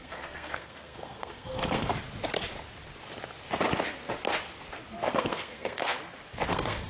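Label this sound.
catcher's mitt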